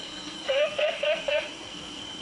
Stream, Frog Sound, On the bridge, late at night
Zoom H2n MS+XY
14 July 2016, 01:21